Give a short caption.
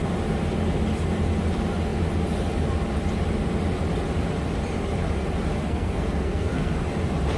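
Steady low hum of a stationary SMRT C651 train standing at a platform with its doors open: its onboard equipment and air-conditioning running.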